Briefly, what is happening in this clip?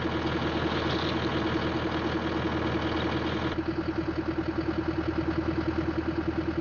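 VAMTAC military vehicle's diesel engine idling with an even throb.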